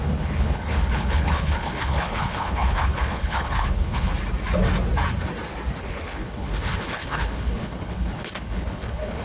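A paintbrush scrubbing oil paint onto canvas, a dry rubbing scratch that comes in bouts of strokes. A single sharp tick about eight seconds in.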